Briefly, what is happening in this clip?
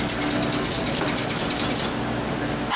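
Scissors snipping rapidly.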